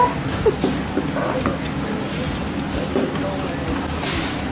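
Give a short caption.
Busy diner room noise.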